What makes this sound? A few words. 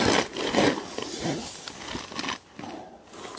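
sleeping bag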